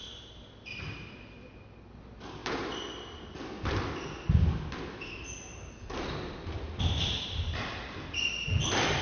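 A squash rally: the ball cracks off rackets and the walls in a string of sharp, echoing knocks, with short, high-pitched squeaks of court shoes on the wooden floor between the shots.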